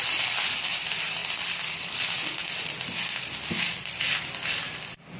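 Ragi adai dough sizzling on a hot oiled griddle as it is pressed flat by hand, with a few faint crackles. The sizzle slowly fades and cuts off abruptly just before the end.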